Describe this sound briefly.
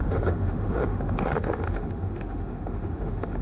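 Car driving, heard from inside the cabin: a steady rumble of tyres and engine with scattered knocks and rattles.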